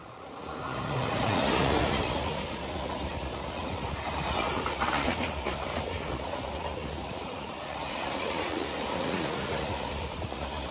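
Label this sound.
train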